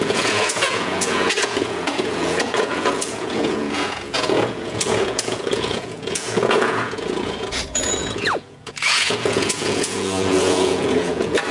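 Infinite Achilles and World Spriggan Beyblade Burst tops spinning and clashing in a plastic stadium: a steady scraping whir with rapid sharp clicks of collisions. Twice, at the start and about eight and a half seconds in, a short falling tone and a brief lull come between rounds.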